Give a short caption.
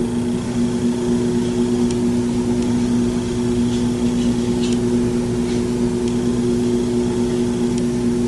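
Steady droning hum of a truck engine held at a raised idle to drive the hydraulic knuckle-boom crane, with a few faint clicks and brief thin high whines over it, heard through a window.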